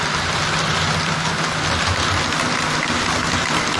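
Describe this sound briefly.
HO-scale model trains running over a truss bridge on KATO Unitrack.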